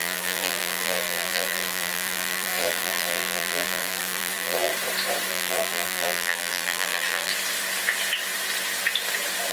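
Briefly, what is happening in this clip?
Food sizzling and crackling as it fries in a pan.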